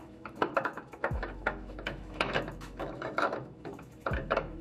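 Irregular metal clinks and knocks of tools and suspension linkage parts being handled, as the rear shock linkage of a BMW S1000RR is worked on by hand to free the bottom link bolt.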